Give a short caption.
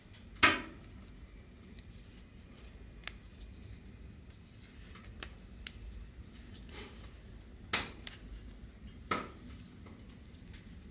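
Handling noise of a small aluminium flashlight and its headband holder: scattered light clicks and taps, with a few sharper clicks.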